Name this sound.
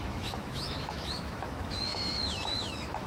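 birds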